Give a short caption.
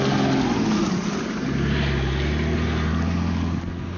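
Four-wheel-drive engine revving up and down, its pitch rising and falling again and again.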